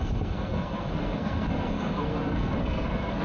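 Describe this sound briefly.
Steady low rumble of outdoor city ambience.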